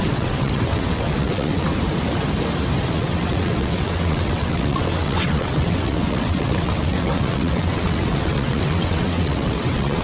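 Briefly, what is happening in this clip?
Steady rushing of flowing water, an even unbroken wash with a deep rumble underneath.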